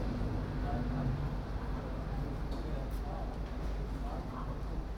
S+U Frankfurter Allee, Möllendorffstraße, Berlin, Deutschland - Frankfurter AlleeS-Bahn Station
For my multi-channel work "Ringspiel", a sound piece about the Ringbahn in Berlin in 2012, I recorded all Ringbahn stations with a Soundfield Mic. What you hear is the station Frankfurter Allee on an afternoon in June 2012.
20 June 2012, ~16:00